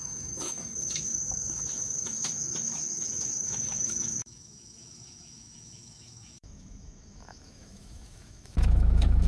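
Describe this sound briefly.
Crickets chirping steadily with a thin high trill.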